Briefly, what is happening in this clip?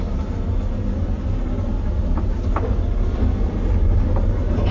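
Traction elevator car travelling in its shaft, heard from inside the car: a steady deep rumble with a few sharp clicks and knocks.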